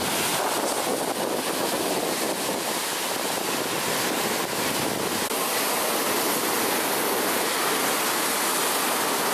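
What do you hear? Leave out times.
Ocean surf breaking on a beach: a steady rushing wash of waves.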